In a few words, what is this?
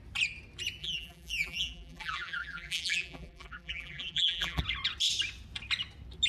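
budgerigar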